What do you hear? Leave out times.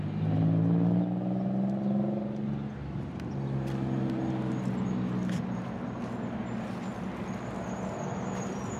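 Road traffic.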